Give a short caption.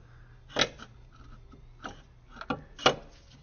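Motor mount being worked into place by hand against its steel bracket: irregular metal clicks and scraping, with three sharper knocks spread through. It is a tight fit that still needs the engine raised further.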